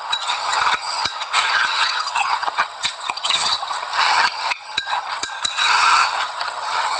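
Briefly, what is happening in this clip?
A spoon clinks and scrapes against a glass bowl of sesame seeds mixed with yogurt and passion fruit, close to the microphone, alongside crunchy chewing of the seeds. It comes as a dense, unbroken run of small clicks and crackles.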